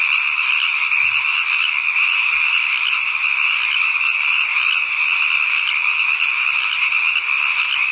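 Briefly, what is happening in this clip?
A steady, dense chorus of frogs calling, a continuous trilling that neither builds nor breaks.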